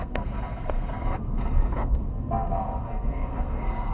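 Low rumble of a car's engine and tyres heard inside the cabin while driving. Two sharp ticks about 0.6 s apart in the first second fit a turn-signal indicator. A muffled voice comes in during the second half.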